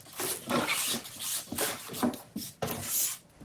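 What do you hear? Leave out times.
Strips of kelp being handled and slid across a wooden tabletop by hand: a run of rustles, scrapes and small knocks.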